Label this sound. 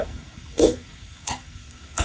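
slime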